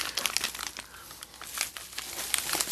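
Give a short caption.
Plastic packaging crinkling and rustling in quick, irregular crackles as hands rummage in a cardboard box and lift out a small part in a clear plastic bag.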